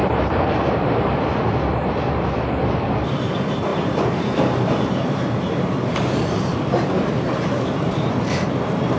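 Steady rumble of a moving public-transit vehicle heard from inside the passenger cabin, with a couple of faint clicks in the second half.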